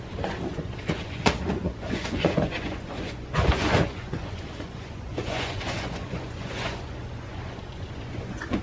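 Handling noises from an AmazonBasics portable photo studio box being set up: a few short scuffs and knocks against its padded fabric panels, loudest about four seconds in.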